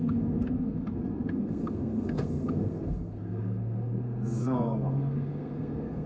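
Inside the cabin of a Porsche Taycan electric car on the move: a steady road and tyre rumble, with a low electric-drive hum that rises slightly in pitch from about halfway as the car gathers a little speed. Light, evenly spaced clicks tick through the first half.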